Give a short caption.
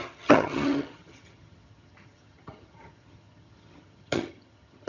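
Small wooden spreader scraping and tapping along a wooden board as glue is spread on it, with light wooden knocks.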